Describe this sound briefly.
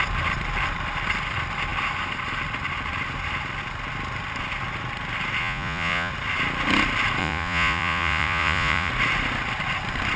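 KTM dirt bike engine running under way on a trail, its pitch rising and falling with the throttle, over heavy wind noise and rattling.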